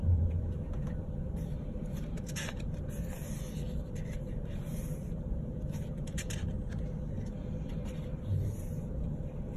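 Paper sticker sheets in a sticker book being handled and turned: brief rustles and soft brushing of paper, over a steady low hum.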